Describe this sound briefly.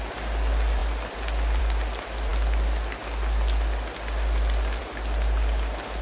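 Rain ambience.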